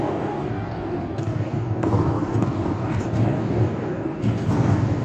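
Indoor volleyball being played: several sharp hits of the ball against hands and floor, echoing in a large gym hall, over a steady background of players' voices.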